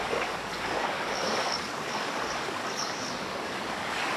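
Sea water washing in a steady hiss that swells and eases, with a few faint short high chirps.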